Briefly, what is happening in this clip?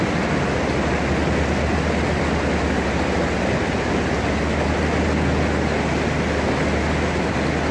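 Steady rushing noise, even from low to high pitches.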